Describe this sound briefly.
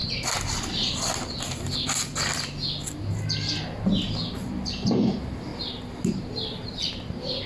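Small songbirds chirping.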